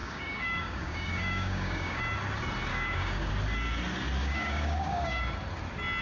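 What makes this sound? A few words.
level crossing alarm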